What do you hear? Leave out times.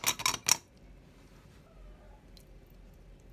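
Iced latte being made in a double-walled glass mug.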